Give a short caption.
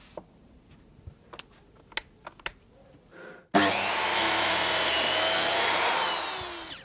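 Handling clicks as an air hose is pushed into a push-to-connect fitting.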